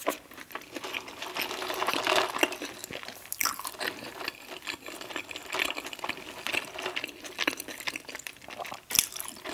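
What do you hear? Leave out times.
Close-miked mouth sounds of chewing and swallowing the last bites of fried chicken.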